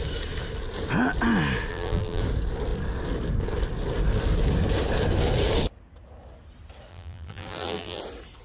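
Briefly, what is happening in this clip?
BMX bike ridden at speed with the microphone on the handlebars: wind rushing over the microphone and tyres rolling on the track.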